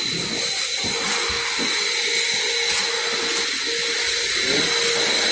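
A steady hiss with a thin, constant high whine from machinery running without pause at a car wash.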